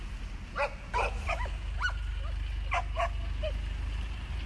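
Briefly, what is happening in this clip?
Caged dogs barking.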